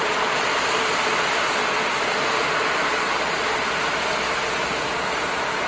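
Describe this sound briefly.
Brødrene AA 42m catamaran ferry's MTU diesel engines and Kamewa waterjets running under load as it manoeuvres off the berth, a steady hum over rushing water.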